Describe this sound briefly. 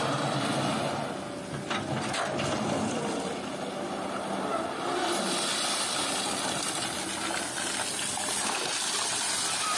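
Hydraulic excavator's diesel engine running and revving as the arm digs and swings.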